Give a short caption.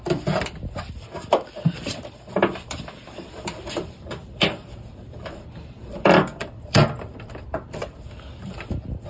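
Plastic dryer front-panel parts being handled and pushed into place by hand: irregular knocks, clicks and rattles of plastic on plastic.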